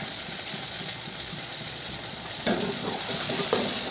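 Sliced onions, chillies and spices sizzling in hot oil in a stainless steel kadai, frying until translucent. From about two and a half seconds in, a metal slotted spatula stirs them, scraping and knocking against the pan.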